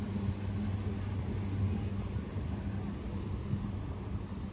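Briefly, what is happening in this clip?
A river tour boat's engine running with a steady low hum as the boat passes close by at speed and pulls away, over the rushing noise of its churning wake.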